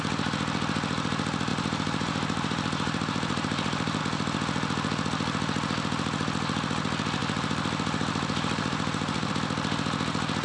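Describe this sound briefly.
Engine of a homemade circular sawmill running steadily, driving the big saw blade through johar wood.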